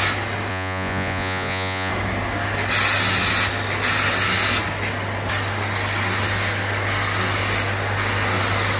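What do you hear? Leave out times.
Automatic tube cartoning machine running.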